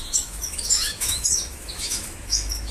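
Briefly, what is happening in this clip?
Caged finches, goldfinches among them, giving many short, high chirps and calls in quick succession throughout.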